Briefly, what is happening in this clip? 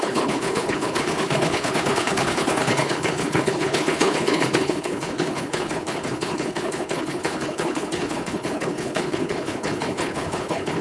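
CNY portable home embroidery machine stitching a design: a fast, even clatter of the needle going up and down while the hoop carriage shifts the fabric.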